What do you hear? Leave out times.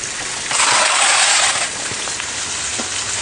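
Aluminium foil crinkling and rustling as foil-wrapped food is handled.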